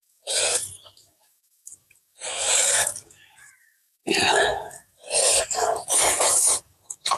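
Close-miked eating sounds from a woman eating rice and braised pork intestines by hand: five short, breathy, rustling bursts, the loudest ones in the second half.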